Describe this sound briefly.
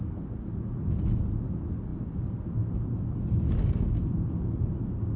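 Road and engine noise inside a moving car's cabin: a steady low rumble that swells and eases slightly, with scattered faint clicks.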